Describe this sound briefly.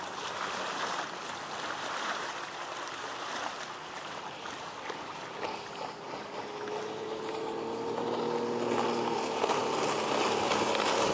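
Mercury 135 V6 two-stroke outboard on a bass boat running at speed, its pitch drifting as the boat moves.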